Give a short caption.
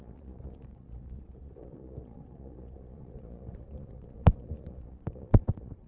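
Plow truck pushing snow with its blade: a steady low rumble of the truck and snow spilling off the blade.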